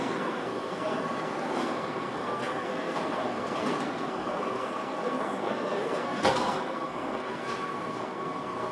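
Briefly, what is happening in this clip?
Car assembly-line machinery noise: a steady mechanical din with a constant thin whine and a few sharp clanks.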